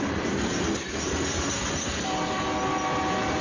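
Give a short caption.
Diesel locomotive air horn sounding a series of long and short blasts for a grade crossing, its pitch falling as the locomotive passes. Under and between the blasts comes the steady rumble and clatter of freight car wheels rolling by on the rails.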